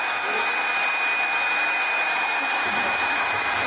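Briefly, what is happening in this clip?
Electric heat gun blowing steadily with a high whine while stripping paint from a wooden door.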